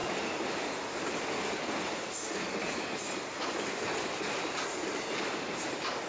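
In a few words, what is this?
freight train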